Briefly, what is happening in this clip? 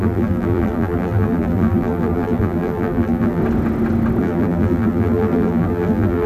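Diesel engine of a BB 67400-class locomotive running steadily under way, heard from the driving cab.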